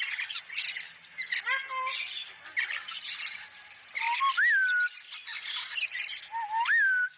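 Cockatoo screeching in short raspy bursts, with whistle-like calls that rise and then fall back, one about halfway through and one near the end.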